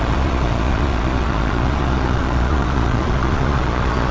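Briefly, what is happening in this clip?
Scania R450 tractor unit's 13-litre straight-six diesel idling steadily, heard from inside the cab.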